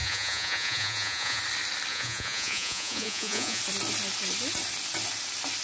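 Chopped onion, tomato and chillies sizzling in hot mustard oil in a steel kadai, stirred and scraped with a metal spatula, its scattered clicks against the pan heard over the frying hiss.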